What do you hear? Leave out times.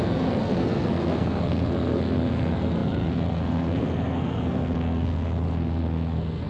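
Microlight trike's engine and pusher propeller running steadily with heavy wind rush.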